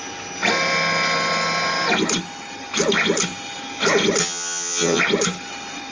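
The axis motors of a four-axis soldering robot at work. First there is a steady whine for about a second and a half as the head travels across to the board. After that comes a repeating pattern about once a second of short rising-and-falling motor whines with clicks, as the head steps from pin to pin for point soldering.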